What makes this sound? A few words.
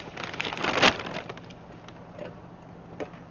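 popcorn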